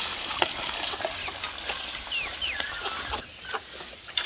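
Chickens clucking, with a few short sliding calls.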